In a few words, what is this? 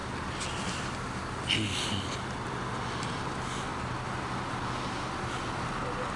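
traffic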